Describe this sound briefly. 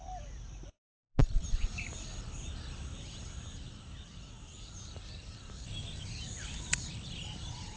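Rural outdoor ambience: birds chirping and calling in short repeated notes over a steady high insect drone.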